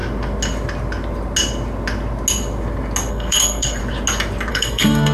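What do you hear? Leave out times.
Metal cutlery clinking and tapping against dishes: a quick run of light, ringing clinks.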